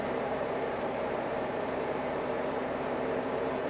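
Crane engine running steadily under the suspended bungee cage, a constant engine hum with no change in pitch.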